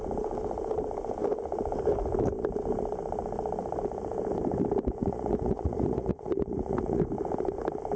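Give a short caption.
Underwater sound picked up by a submerged camera in a river: a steady hum with many small clicks and knocks of gravel and stones being moved by hand while digging a target out of the riverbed.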